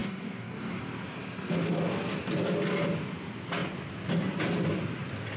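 Sheet-metal outer cover of a microwave oven being handled and slid back onto the chassis during reassembly: metal scraping with a few sharp knocks.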